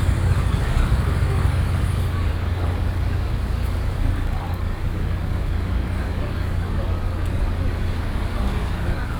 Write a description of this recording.
walking in the Street, Traffic Sound, Bird calls